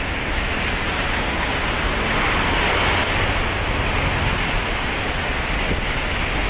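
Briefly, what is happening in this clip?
Heavy typhoon rain pouring down steadily.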